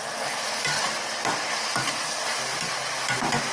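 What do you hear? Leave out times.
Shredded carrots and meat sizzling in a metal wok.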